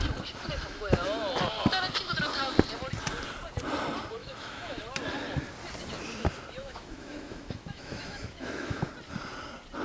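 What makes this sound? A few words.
footsteps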